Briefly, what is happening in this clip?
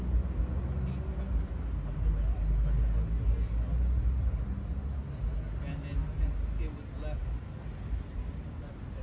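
A vehicle engine idling close by.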